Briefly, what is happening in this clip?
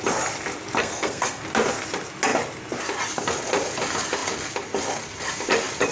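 Wooden spatula stirring and scraping gram flour roasting in ghee in a non-stick pan, with irregular taps and scrapes against the pan and a faint steady sizzle of the frying underneath.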